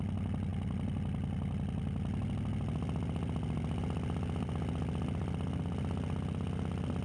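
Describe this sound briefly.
Demolition derby car's engine idling and being revved up and down several times, heard from the dash cam inside the car.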